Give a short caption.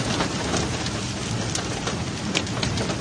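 Heavy rain beating on a car's body and windscreen, heard from inside the car.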